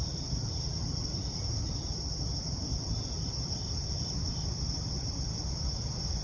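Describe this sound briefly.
Steady chorus of crickets trilling in one constant high band, over a steady low rumble.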